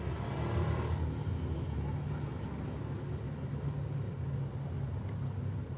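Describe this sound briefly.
Road traffic with vehicle engines running at a slow crawl.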